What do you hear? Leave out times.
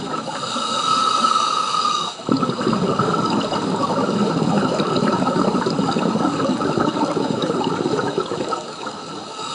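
Scuba diver breathing through a regulator underwater.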